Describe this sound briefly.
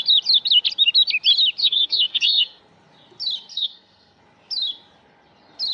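Kecial kuning, the Lombok yellow white-eye (Zosterops), chirping in a lure (pancingan) recording.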